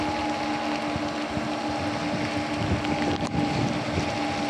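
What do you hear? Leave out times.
Sur-Ron electric bike accelerating.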